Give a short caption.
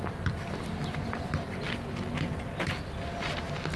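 A football being kicked and juggled on a grass pitch.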